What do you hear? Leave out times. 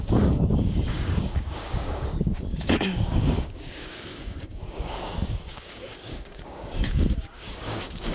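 Wind rumbling on the camera microphone, with irregular rustling and scraping of pine branches and bark as a climber moves near the top of the tree.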